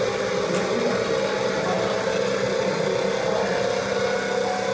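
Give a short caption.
Steady mechanical whirring hum, unchanging, with no distinct clanks or impacts.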